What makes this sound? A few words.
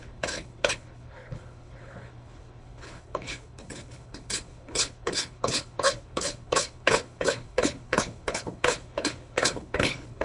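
knife scraping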